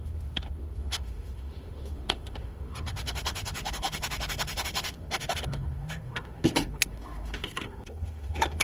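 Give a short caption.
Grey PVC drain pipe and fittings being handled and pushed together under a washbasin: light plastic clicks and knocks.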